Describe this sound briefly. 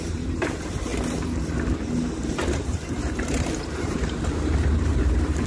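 Steady low outdoor rumble with irregular soft knocks and taps from walking with a handheld camera.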